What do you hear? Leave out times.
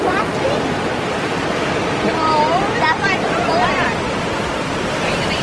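Steady wash of surf on a sandy beach, with faint voices now and then.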